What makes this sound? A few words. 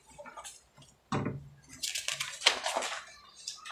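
paper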